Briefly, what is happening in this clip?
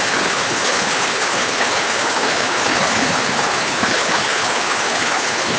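Heavy rain pouring onto paved ground, a steady dense hiss with no let-up.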